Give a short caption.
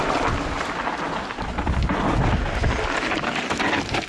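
Wind rumbling on a moving camera's microphone as a mountain bike runs fast down a rough dirt trail, with the clatter of tyres and bike over the ground.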